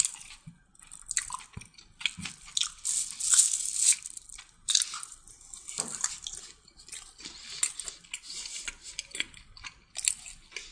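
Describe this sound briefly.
Close-up eating sounds of someone chewing chicken kottu: irregular wet clicks, crunches and mouth smacks, louder in a few stretches.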